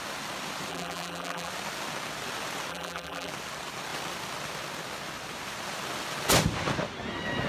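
Steady hiss of a storm's wind and rain, with one loud sudden crack about six and a half seconds in.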